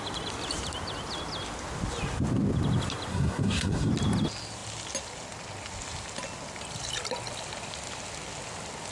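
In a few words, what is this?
pouring liquid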